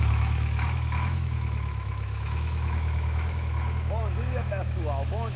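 Ford F-4000 truck engine idling steadily with a deep, even rumble, while voices start up over it in the last two seconds.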